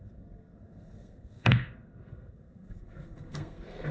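A cue striking the cue ball low for a stun screw shot, one sharp clack of cue and balls about one and a half seconds in, with a short ringing tail. Fainter clicks follow near the end.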